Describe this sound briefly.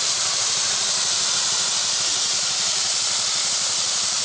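Miniature steam traction engine venting steam with a loud, steady hiss.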